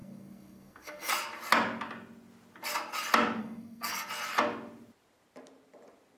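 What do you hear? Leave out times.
Two hammer blows on a punch set against the rim of the bottle jack's steel tube, each striking sharply and ringing as it fades.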